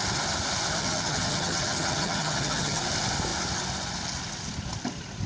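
ATV (quad bike) engine running at a steady pitch.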